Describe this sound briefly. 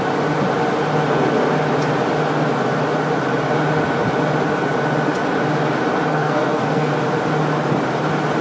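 A pair of diesel locomotives running steadily at low throttle as a slow work train crawls across a bridge, a constant engine drone with a fixed pitch.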